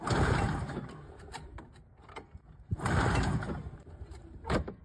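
Recoil starter pulled twice, cranking a Ski-Doo Formula MX's Rotax 467 two-stroke twin with a spark plug out, and the engine not firing. Each pull is about a second of rushing noise, with sharp ticks between the pulls and a loud one near the end.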